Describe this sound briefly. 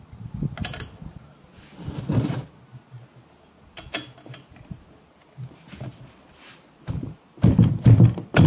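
Metal spark plug spanner clicking and knocking against a Stihl FR 3000 backpack brush cutter's engine as it is fitted over the spark plug and worked to loosen it.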